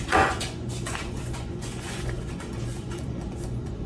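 Aerosol cooking-spray can set down on a stone countertop with one sharp knock, followed by faint handling clicks and rustles.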